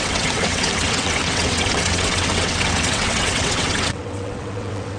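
Water splashing and churning steadily into an aquaponics fish tank, a constant rushing noise that cuts off suddenly about four seconds in, leaving a faint low hum.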